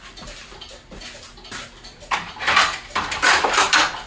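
Plastic clicks and scraping as the lamp-access cover on the underside of a 3M DLP projector is unscrewed and lifted off. The handling is faint at first, then a louder clatter starts about halfway in, with a sharp snap near the end.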